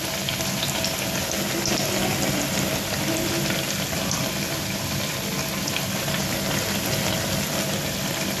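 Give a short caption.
Chana dal and vegetable pakodas deep-frying in hot oil in a kadhai: a steady sizzle with scattered small pops and crackles.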